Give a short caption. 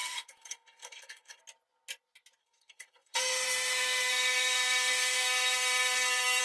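Electric bench scroll saw running and cutting a wooden board, a steady buzz.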